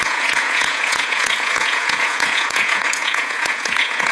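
Audience applauding, a small crowd clapping steadily, with the sharp, evenly paced claps of one nearby person standing out.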